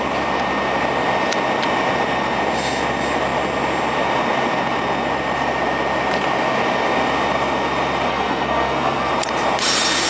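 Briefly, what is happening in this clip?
Steady cockpit drone of a NOAA P-3 Orion's four turboprop engines and propellers in flight, with a constant high hum over a broad rushing noise.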